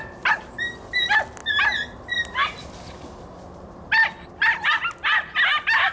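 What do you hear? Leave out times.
Podenco Andaluz hunting dogs yelping in quick runs of high barks, three spells with short pauses between, as they give tongue while working a rabbit's scent in the brush.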